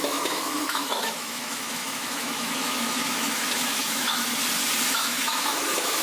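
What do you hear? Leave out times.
Stir-frying in an iron wok: oil sizzling as a metal ladle scrapes and tosses chopped green and dried red chilies.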